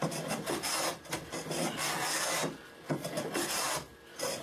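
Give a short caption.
Hand plane shaving a wooden board, a run of rasping strokes of uneven length with short pauses between them.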